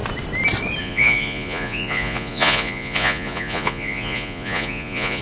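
Footsteps on a trail at a steady walking pace, with a small bird singing short whistled notes that slide up and down throughout.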